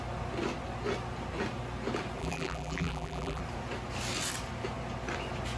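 Close-up chewing of a BBQ kettle chip: a run of small crunches about twice a second, with a brief louder hiss about three and a half seconds in.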